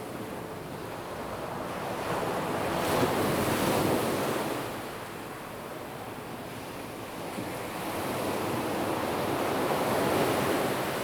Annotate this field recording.
Big Wave, Sound of the waves, Zoom H2n MS+H6 XY